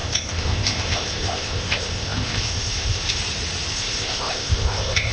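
Food sizzling on a flat iron griddle, with a metal spatula ticking and scraping against the iron, over a steady low rumble that grows louder near the end.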